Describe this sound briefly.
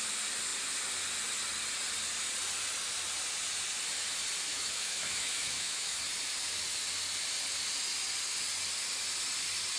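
Steady loud hiss of workshop machinery with a low hum under it.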